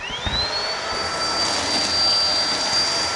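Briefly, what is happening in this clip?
ROIDMI X20 cordless stick vacuum switching on.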